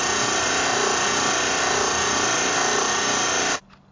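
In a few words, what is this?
machine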